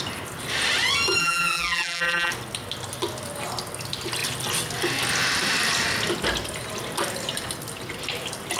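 Water dripping and trickling from an opened pipe fitting into a plastic bucket. The line is still leaking although its supply should have been shut. Small clicks of a pipe wrench on the fitting run through it, and a brief high squeak rising then falling comes about half a second in.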